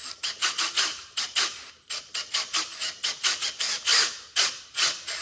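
Cordless drill driving a self-tapping screw into sheet metal in short stuttering bursts, about four a second. It changes to a steady run near the end as the screw bites through.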